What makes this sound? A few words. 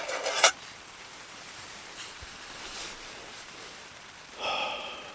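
fabric rustle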